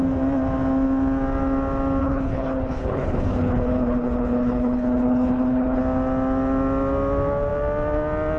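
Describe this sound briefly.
2023 Kawasaki ZX-6R's 636 cc inline-four running hard under way, its pitch climbing and dropping with throttle and gear changes.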